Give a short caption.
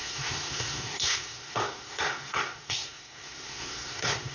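A utensil stirring corned beef in a frying pan.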